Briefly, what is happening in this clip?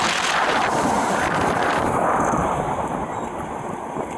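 Strong wind buffeting a police body camera's microphone, cutting in suddenly and surging in gusts.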